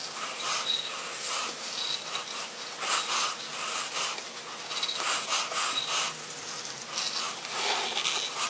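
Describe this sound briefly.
Thin tape being peeled off the surface of an unfired clay cup: a faint, continuous scratchy rubbing made of many tiny ticks.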